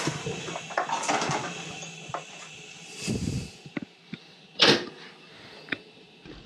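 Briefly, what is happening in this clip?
Scattered clicks, knocks and rustles of hands handling the gas piping and test-hose fittings at the base of a gas boiler.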